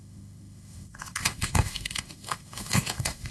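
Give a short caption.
Marker pen drawing short strokes on a whiteboard.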